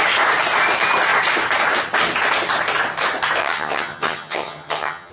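Audience applauding: dense clapping that thins to scattered single claps and dies away toward the end.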